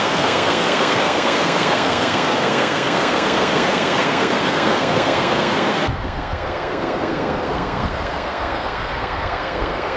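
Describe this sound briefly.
River rapids rushing steadily, heard in three stretches that change loudness suddenly.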